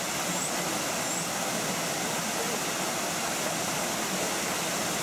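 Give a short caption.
Steady rushing of falling water, with short high chirps of small birds in two spells.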